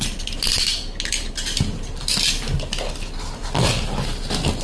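Packaging of a large parcel being cut and pulled open by hand: a string of short crackles and rustles, the loudest under a second in and again near four seconds in.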